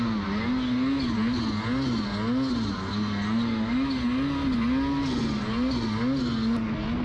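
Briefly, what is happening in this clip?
2021 Ski-Doo turbo snowmobile's two-stroke engine revving up and down over and over as the rider works the throttle through deep powder.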